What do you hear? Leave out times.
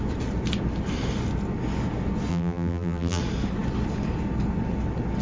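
Soft, scattered rustling and pressing of hands rolling a jam-filled biscuit dough log on a floured board, over a steady low background hum with a faint thin tone.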